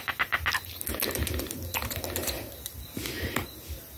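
Quick runs of small, sharp wet clicks from a baby vervet monkey's mouth as it sucks and chews on a finger, densest in the first second and then coming singly.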